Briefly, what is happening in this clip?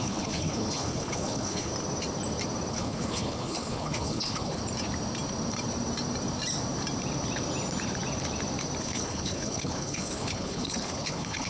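Crickets trilling steadily on one high pitch.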